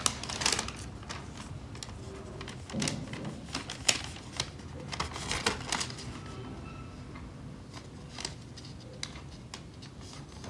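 Clear plastic clamshell packaging crackling and clicking as it is handled, a scatter of sharp crinkles that thin out in the second half.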